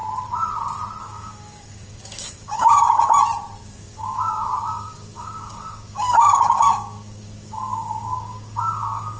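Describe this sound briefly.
Local-strain zebra dove (perkutut) cooing in a thick voice: repeated phrases of short, mellow notes.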